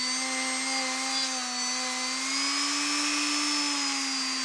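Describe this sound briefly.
Light clicks and taps as an abrasive-pad mandrel is fitted into a handheld rotary tool's collet.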